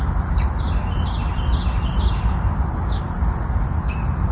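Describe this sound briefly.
Insects trilling steadily at a high pitch.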